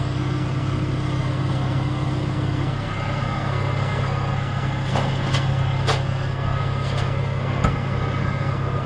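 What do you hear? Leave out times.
Boom lift's engine running steadily.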